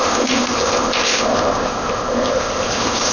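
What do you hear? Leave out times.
An insect buzzing faintly and steadily, with its pitch wavering slightly. A few brief rustles cut across it.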